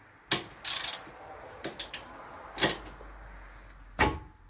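Scattered metallic clicks and knocks of a wrench with a 21 mm socket being fitted onto a front brake caliper bracket bolt, with two louder knocks near the end.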